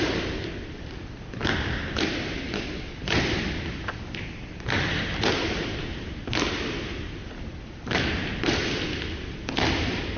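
Air cadets' drill boots striking a hard gymnasium floor as they march and stamp, about ten sharp thuds, often in pairs about half a second apart, each echoing around the hall.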